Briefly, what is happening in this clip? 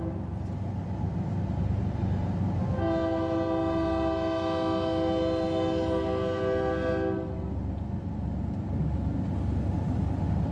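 Diesel locomotive horn on a Georgia Central EMD GP20 freight train.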